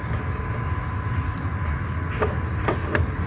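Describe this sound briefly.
A few faint plastic clicks as a blade fuse is pushed back into its inline fuse holder in a car's engine bay, over a steady low rumble.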